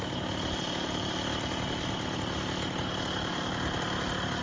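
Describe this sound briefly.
Paramotor engine idling steadily.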